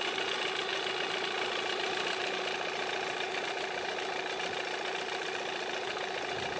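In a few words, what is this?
outboard motor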